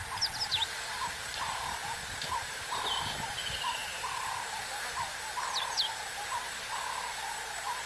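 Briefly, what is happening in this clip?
Wild birdsong.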